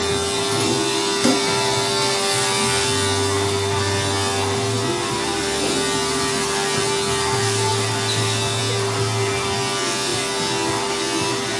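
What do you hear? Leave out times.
Electric dog-grooming clippers running steadily with an even motor hum.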